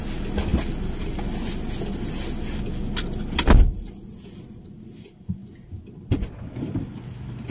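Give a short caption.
Car engine running, heard from inside the cabin, with scattered clicks and knocks.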